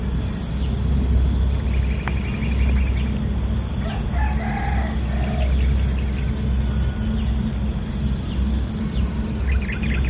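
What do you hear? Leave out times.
Outdoor ambience: insects chirping in steady runs of fast pulses, a rooster crowing a couple of times in the distance along with other bird calls, over a low steady rumble.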